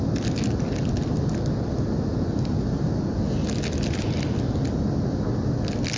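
Thin plastic packaging sleeve crinkling in the hands as a sealed paper card is handled and turned over: a few brief rustles, the strongest near the end, over a steady low background rumble.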